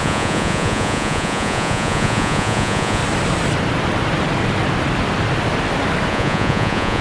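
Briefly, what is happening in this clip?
Waterfall rushing as a steady, even wash of falling water.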